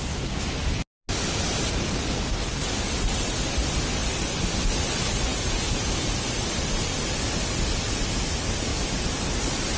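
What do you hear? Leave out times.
Floodwater of a swollen mountain stream rushing in flash flood: a steady, dense rushing noise.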